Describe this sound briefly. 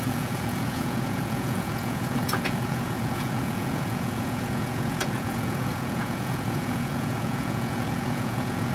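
Steady low hum of a kitchen range-hood extractor fan running, with a few faint pops and ticks from diced beef frying in a pan.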